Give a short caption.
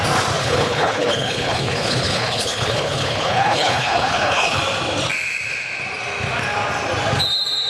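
Basketball bouncing on a hardwood gym court during a game, with repeated short knocks and unclear voices of players and spectators echoing in a large gymnasium.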